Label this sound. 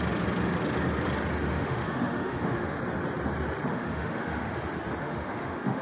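diesel locomotive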